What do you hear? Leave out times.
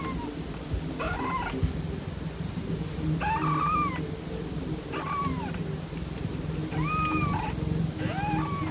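Young Siamese kittens mewing faintly.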